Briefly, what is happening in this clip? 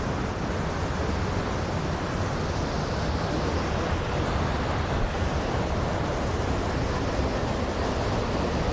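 Waterfall in heavy flow: a steady, loud rush of falling water.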